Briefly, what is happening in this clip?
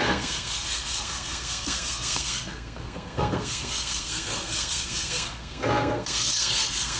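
Silicone spatula scraping and rubbing against a stainless steel mixing bowl as egg whites are folded into cake batter, in irregular strokes with a few sharp clicks.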